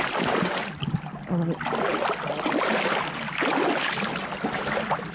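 Shallow sea water splashing and sloshing as people wade in from the beach, in irregular surges.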